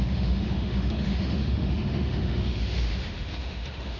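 Vehicle engine running, a steady low rumble that eases off slightly near the end.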